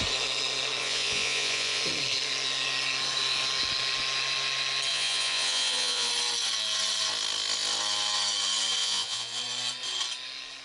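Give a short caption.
Makita 18 V cordless angle grinder with a diamond blade cutting a brick in three passes. Its motor whine sags under load as the blade grinds into the brick and runs lighter between passes.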